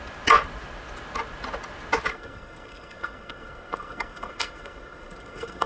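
Scattered small clicks and taps of parts being handled and worked loose on a pressure washer's pump and unloader valve, the loudest about three-quarters of half a second in.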